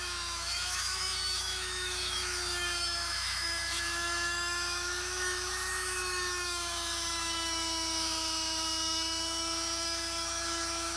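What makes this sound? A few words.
oscillating tool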